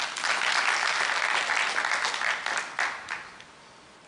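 Audience applauding: many people clapping, dense at once and dying away after about three seconds.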